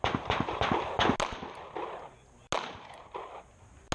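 Backup pistol fired in a timed string: a quick run of shots in the first second and a half, then two slower single shots about a second and a half apart.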